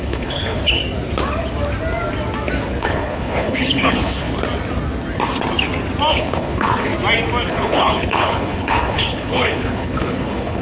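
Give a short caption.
Sharp pops of pickleball paddles striking the hard plastic ball, with ball bounces, coming at irregular intervals over indistinct voices of players.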